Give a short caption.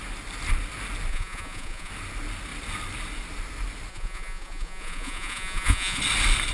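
Snowboard sliding through powder snow: a continuous hiss that swells and fades several times, over a low rumble of wind on the camera microphone. A few sharp thumps break in.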